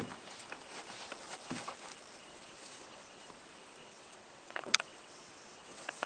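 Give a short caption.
Scattered rustles and light taps of a Nike Zoom Kobe 6 sneaker being handled and turned over in the hands, over a faint steady hiss. The handling comes in clusters.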